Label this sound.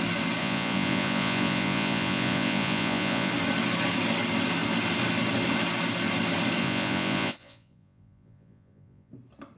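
mixer grinder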